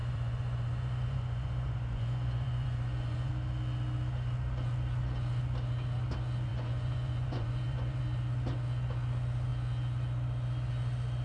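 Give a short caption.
Diesel engines of tracked excavators running steadily under load, a constant low drone.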